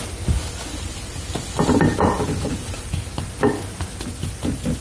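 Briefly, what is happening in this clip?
A hand pressing and patting a battered cube steak into seasoned flour in a ceramic bowl: faint scattered rustles and soft knocks, in a few clusters.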